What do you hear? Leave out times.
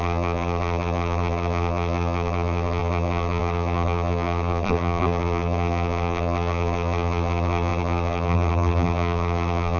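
Old farm tractor's engine running.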